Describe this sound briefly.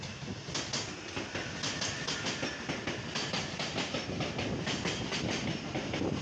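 CPTM electric commuter trains passing close by: loud running noise of steel wheels on the rails, with quick runs of clicks as the wheels cross the rail joints, and a faint gliding whine from the traction motors.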